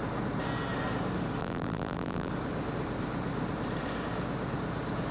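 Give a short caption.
Engine of an EIK amphibious excavator running steadily.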